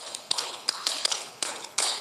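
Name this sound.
clogging taps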